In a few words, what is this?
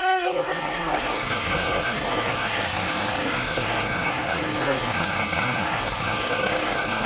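diesel locomotive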